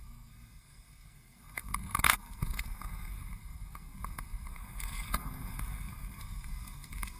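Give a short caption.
Wind rushing over a GoPro camera strapped to the strut of a flying 14 m Switchblade kite: a heavy low rumble that swells and fades with the gusts.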